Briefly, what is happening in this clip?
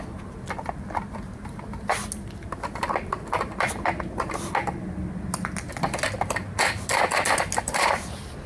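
A dog working a puzzle toy.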